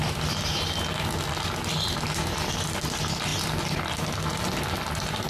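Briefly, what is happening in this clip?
Wooden spatula stirring chopped fruit in a black clay pot, with soft scraping and small clicks over a steady low hum.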